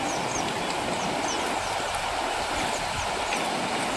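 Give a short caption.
Shallow river water running steadily over stones and gravel.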